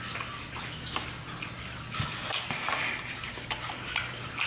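Close-miked wet eating sounds of sausage in sauce being eaten: quiet chewing with scattered sharp, wet clicks and smacks.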